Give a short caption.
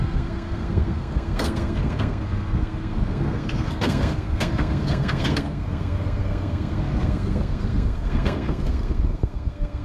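Komatsu PC220LC track excavator's diesel engine running steadily under hydraulic load, with a higher whine that comes and goes.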